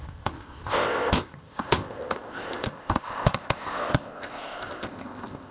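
Shotgun shots on a driven game shoot: more than a dozen sharp reports in quick, uneven succession, a few loud and close, the rest fainter.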